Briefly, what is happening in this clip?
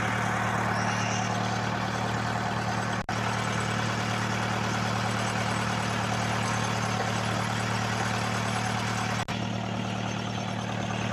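A fishing boat's engine running with a steady low hum, under the hiss of fish frying in hot oil in a pan on a portable gas stove.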